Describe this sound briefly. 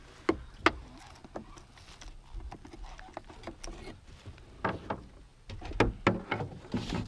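A dozen or so sharp, irregularly spaced knocks and clunks of fishing gear handled in a small boat.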